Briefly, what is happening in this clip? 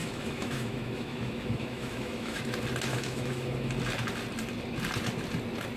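Plastic bubble wrap crinkling and crackling as it is handled and taped down, in faint, irregular clicks and crackles.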